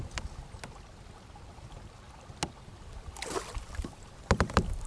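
Water splashing and scattered knocks beside a kayak as a smallmouth bass is released at the surface. A cluster of louder knocks comes near the end, with a low rumble as the microphone goes under water.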